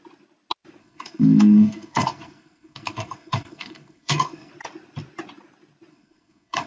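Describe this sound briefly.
Computer keyboard keystrokes: irregular single taps and a short quick run of keys.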